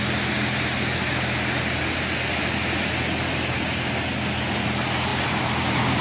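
Steady low mechanical hum with a constant rushing noise beneath it, unchanging in level.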